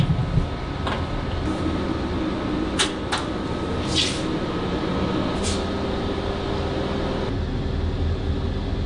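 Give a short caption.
Steady hum of a UV curing chamber running.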